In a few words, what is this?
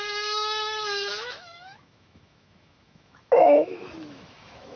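fart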